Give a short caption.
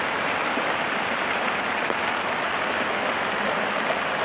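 Steady rain falling and pattering, with a few sharp, louder ticks of single drops, about three, spread through it.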